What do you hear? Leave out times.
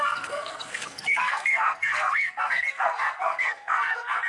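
A pack of boar-hunting dogs on leashes yelping, whining and barking in excitement. A few drawn-out whines come first.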